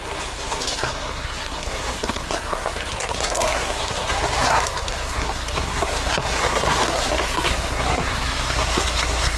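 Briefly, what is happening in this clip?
Ford Bronco creeping over loose rocks and gravel: its tyres crunch and crackle over the stones under a low engine rumble. It grows steadily louder as it comes close.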